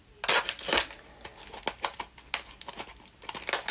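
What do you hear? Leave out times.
Plastic wrap and foil trading-card packs being cut, torn open and crinkled by hand, a dense run of crackling with a few sharper snaps.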